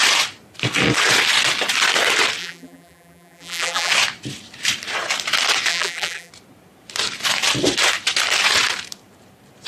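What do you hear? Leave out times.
Strips of small clear plastic sachets of diamond-painting drills crinkling as they are handled and turned over, in short irregular bursts with brief pauses between.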